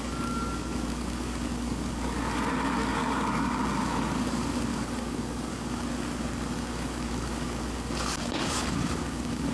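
A steady low background hum that grows louder for a couple of seconds about three seconds in, with a single sharp click about eight and a half seconds in.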